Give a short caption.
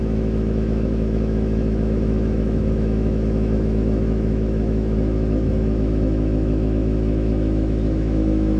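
A car engine idling steadily, heard close at the exhaust tip.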